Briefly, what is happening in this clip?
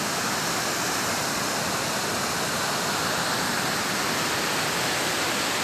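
Close waterfall: a river's whitewater pouring and cascading down broad rock ledges, a steady, full rush of water.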